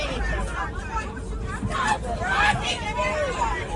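Many passengers' voices talking over one another in an airliner cabin, over a steady low hum and a faint steady tone.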